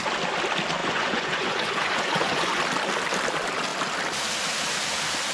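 Shallow rocky creek babbling and gurgling over stones. About three and a half seconds in it switches suddenly to the steadier, even rush of a small waterfall spilling into a pool.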